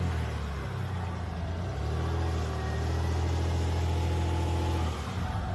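Land Rover Discovery 4's engine revving under throttle, rising twice and then holding at higher revs for about three seconds before dropping back near the end.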